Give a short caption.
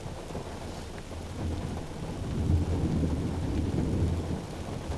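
Steady rain beating on a car roof.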